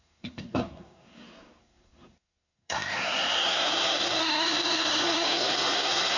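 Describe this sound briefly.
A drill press motor spins up with a rising whine.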